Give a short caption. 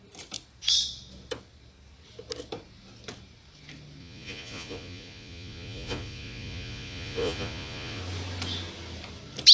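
Female ultramarine grosbeak (azulão) calling in a cage.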